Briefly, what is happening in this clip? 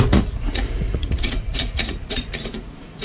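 Metal clicks and clinks from a train truck's steel brake linkage and wheels being handled.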